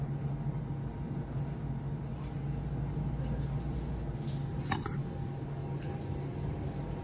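Water running from wall taps in a mosque ablution area, splashing as people wash at them, over a steady low hum. A brief sharp click about five seconds in.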